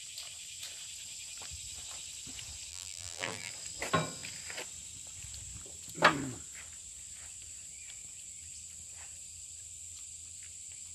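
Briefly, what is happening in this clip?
Steady high-pitched insect buzzing throughout.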